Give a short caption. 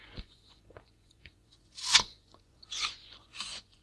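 A crisp fresh apple being chewed.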